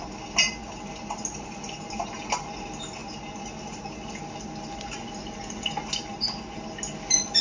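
Pet lovebirds chirping: scattered short, high peeps and clicks, with a quick run of louder chirps near the end, over a faint steady hum.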